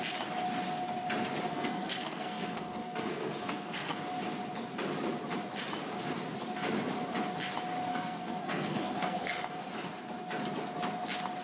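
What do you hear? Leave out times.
Paper bowl forming machine running: continuous rapid mechanical clattering and knocking, with a steady tone held throughout.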